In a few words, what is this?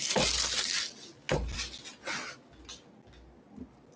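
shrink wrap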